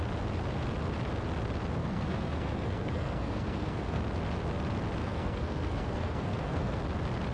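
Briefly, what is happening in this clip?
Piper Pawnee towplane's piston engine and propeller running steadily at high power while towing a glider, a loud unbroken drone with wind noise over it.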